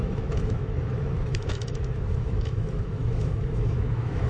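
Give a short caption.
Steady wind rush and road rumble on a handlebar-mounted action camera as a bicycle rolls along a street, with scattered light clicks.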